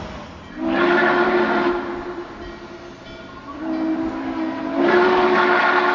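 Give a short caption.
Diesel locomotive's air horn sounding the grade-crossing signal: two long blasts, a short one and a final long one, each a chord of several notes held steady.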